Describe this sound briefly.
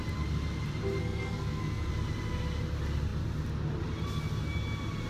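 Steady low machine drone of paint spray booth equipment running continuously.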